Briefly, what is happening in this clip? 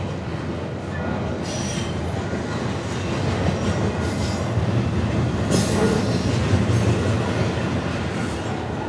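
Double-stack intermodal freight train of container well cars rolling past alongside, heard from inside a city bus: a steady rumble of wheels on the rails, with a few brief high squeals.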